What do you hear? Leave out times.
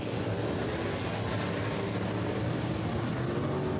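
A field of wingless super sportsman race cars running on a dirt oval, their engines loud and continuous, several at once, with pitch rising and falling as they accelerate through the turns and pass close by.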